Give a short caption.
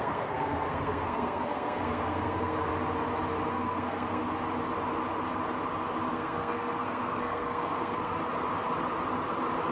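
Montreal Metro Azur (MPM-10) rubber-tyred metro train running between stations, heard from inside the car: a steady running noise with a whine from the traction drive. The whine's pitch holds steady.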